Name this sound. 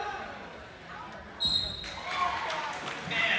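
whistle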